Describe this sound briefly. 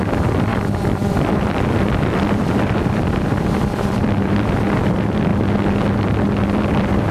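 Multirotor drone's electric motors and propellers running in steady flight as heard by its onboard camera: a loud, even hum under a rush of wind on the microphone.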